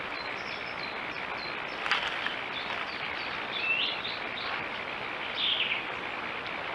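Steady hiss of a trail camera's microphone, with scattered short high chirps of birds calling. A brief rustle comes about one and a half seconds in.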